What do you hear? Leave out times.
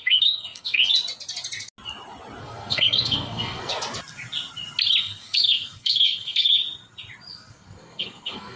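Caged prenjak tamu singing.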